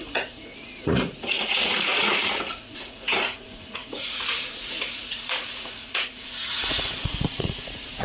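Rustling of a plastic sugar bag and sugar being poured into a plastic yogurt cup used as a measure, with a few light clicks and knocks of the cup and bag on the counter.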